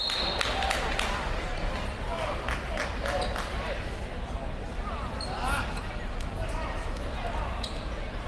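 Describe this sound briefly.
Indoor basketball game in a gym: the ball dribbling and sneakers squeaking on the hardwood over steady crowd chatter in a large, echoing hall.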